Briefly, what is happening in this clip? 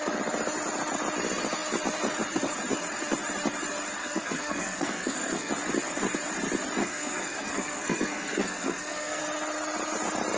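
Handheld electric mixer running, its beaters whisking cake batter in a bowl, with frequent light clicks of the beaters against the bowl.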